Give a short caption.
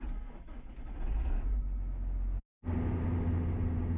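John Deere tractor engine running steadily, heard from inside the cab.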